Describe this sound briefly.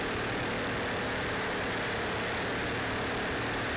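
The 55cc two-stroke gas engine of a large RC aerobatic airplane, running at low throttle as the plane lands and rolls out, heard from a tiny camera on the wing. It is loud enough to overload the microphone. It runs steadily.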